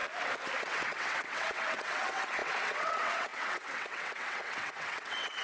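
Audience applauding steadily, a dense continuous clatter of many hands clapping, with a short high whistle-like tone near the end.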